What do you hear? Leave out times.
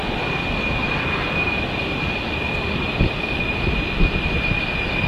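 Twin turbofan engines of a Boeing 767 freighter at takeoff power as it rolls, lifts off and climbs.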